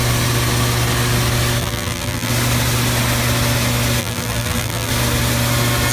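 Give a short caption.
CNC tenoning machine running with a steady motor hum.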